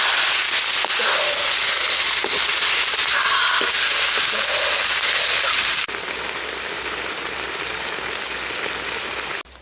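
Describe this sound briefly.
Beaten eggs frying in a black metal wok over a wood fire, with a dense sizzle as they are stirred and sharp knocks of the wooden spatula against the pan.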